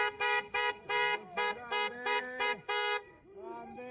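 A horn honked about ten times in quick, uneven blasts, each on the same steady pitch, with voices shouting underneath and talking near the end.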